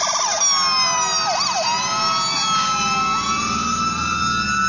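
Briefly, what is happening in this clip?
Fire engine sirens sounding, several overlapping wailing tones that glide up and down in pitch.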